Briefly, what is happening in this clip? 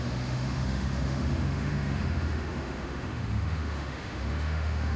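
Traffic driving through a flooded road: motor scooter and truck engines running in a steady low drone as the vehicles wade through the water.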